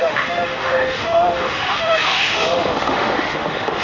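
A full gate of motocross bikes running and revving together while waiting at the start line, a steady mixed engine drone with short blips of throttle.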